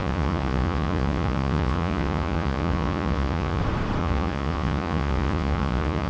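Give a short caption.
Steady cockpit noise of a Cessna Citation XLS business jet on final approach: the even rush of airflow and the twin turbofan engines.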